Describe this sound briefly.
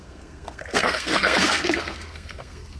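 Water splashing and lapping against shoreline rocks as a large hooked snook is drawn in at the surface.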